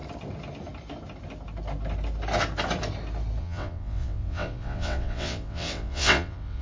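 Socket ratchet clicking rapidly as a 10 mm bolt holding a scooter's chrome front-wheel trim is undone, with several sharper metallic knocks as the bolt and trim come free, the loudest about six seconds in.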